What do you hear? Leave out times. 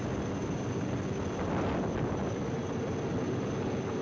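Indian Navy helicopter hovering overhead for a winch rescue hoist: loud, steady rotor and engine noise.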